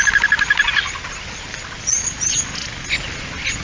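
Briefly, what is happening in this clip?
Wild birds calling: short high chirps repeat throughout.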